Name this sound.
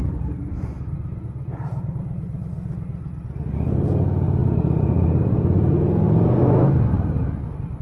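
motorcycle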